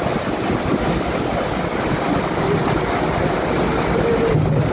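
Steady engine rumble of a harbour launch heard from on board, mixed with a noisy wash of water. A short, louder tone sounds near the end.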